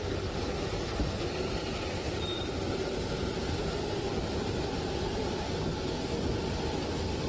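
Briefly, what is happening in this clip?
Narrow-gauge train running steadily, heard from aboard: the continuous rumble and rattle of the cars rolling on the rails, with the two-truck Shay geared steam locomotive working at the head of the train.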